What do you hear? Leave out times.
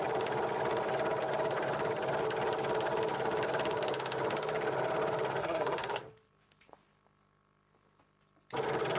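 Craftsman 22-inch scroll saw running and cutting a curved outline in a wooden board: a steady, sewing-machine-like hum and clatter of the reciprocating blade. It cuts off abruptly and comes back several times.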